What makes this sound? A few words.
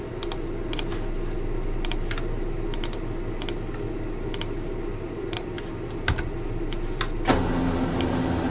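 computer keyboard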